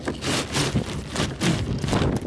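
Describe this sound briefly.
A steady high-pitched whine over a faint low hum.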